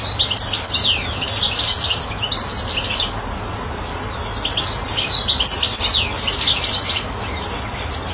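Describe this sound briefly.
European goldfinch singing.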